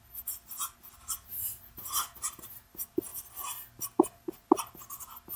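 Sharpie felt-tip marker writing on paper: a faint, irregular run of short strokes and little squeaks as words are written out by hand, starting about half a second in.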